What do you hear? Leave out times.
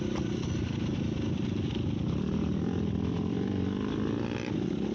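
Yamaha YFZ450 sport quad's single-cylinder four-stroke engine running while being ridden, its note rising and falling with the throttle.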